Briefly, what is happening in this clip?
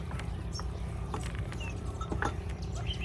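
Birds calling in short bursts over a steady low background hum, with scattered sharp clicks and knocks.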